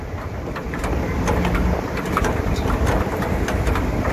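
Steady rain falling on flooded ground, a continuous hiss with scattered drops ticking close by.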